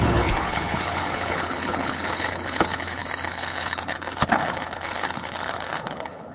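Fireworks going off: continuous crackling with a few sharp bangs and a thin falling whistle in the middle, dying away near the end.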